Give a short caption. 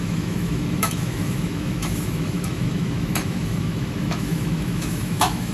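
Scattered sharp ticks and pops from an okonomiyaki on a hot steel teppan griddle and a metal spatula sliding under a slice, over a steady low hum.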